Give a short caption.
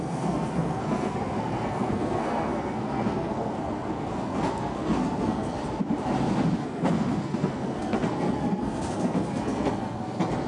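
Inside a Keihin-Tōhoku Line commuter train car running on the rails: a steady rumble broken by sharp clacks of the wheels over rail joints.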